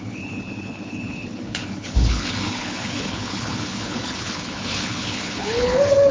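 Minced meat and green chillies frying and sizzling in a wok while a metal spatula stirs and scrapes it, with one sharp knock of the spatula on the pan. A brief rising voice-like tone comes near the end.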